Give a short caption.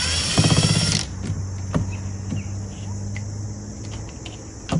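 Cordless drill backing out the screws of an RV door lock.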